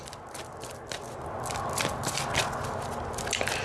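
A tarot deck being shuffled by hand: a run of quick light card clicks and a papery rustle that grows a little fuller in the second half.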